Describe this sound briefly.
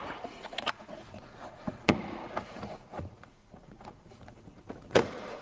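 Door-panel retaining clips on a BMW 6 Series (E63) snapping loose one after another as the panel is pried away from the door with a plastic trim tool, with scraping and rustling of the panel between the snaps. Four sharp snaps stand out.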